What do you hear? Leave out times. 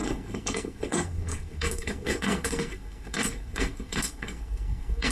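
Hand screwdriver driving a screw into the metal tube of an IKEA Mulig clothes rack: irregular light clicks and knocks as the tip and screw turn in the tube.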